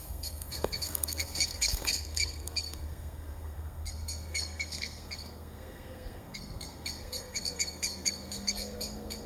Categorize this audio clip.
Sound effects > Animals